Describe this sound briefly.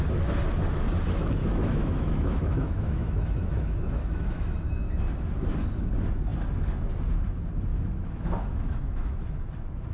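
Tram running on its rails, heard from on board: a steady, loud low rumble of the wheels, with a few sharp clacks as they cross rail joints.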